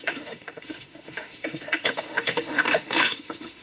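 Irregular metallic clicks, taps and rattles from bolts, hand tools and a lifting chain being handled around an aluminum transmission case on a steel workbench, busiest in the second half.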